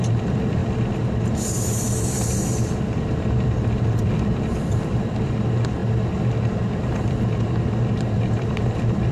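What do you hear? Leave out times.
Car cabin driving noise.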